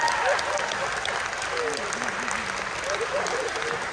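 Audience applause: many hands clapping, with a faint wavering voice over the clapping in the second half.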